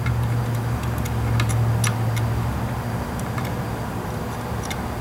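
Soldering a stepper motor's pins onto an instrument cluster circuit board: faint, irregular small ticks and clicks, over a steady low hum.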